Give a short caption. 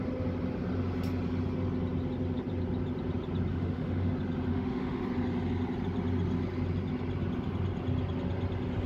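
Diesel engine of a Volvo EC210 BLC crawler excavator running steadily, working its hydraulics as it digs and swings to load a dump truck.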